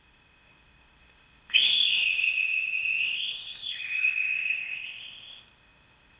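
A bird of prey's high, whistled cry: one loud call about one and a half seconds in that dips in pitch and climbs back before cutting off, followed by a fainter rising call that fades away.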